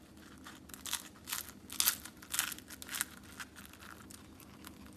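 Crisp batter crust of fried banana fritters crackling and crunching as they are torn apart by hand; the cooled batter is still crisp. A quick run of short, sharp crackles, loudest about two seconds in, thinning out after about three seconds.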